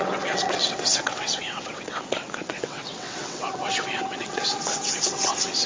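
A man's faint whispered prayer, barely above the room tone, with soft hissing consonants growing a little stronger near the end.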